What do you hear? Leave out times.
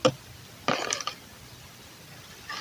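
Handling noises from a clear plastic tub being tipped out over dry leaf litter.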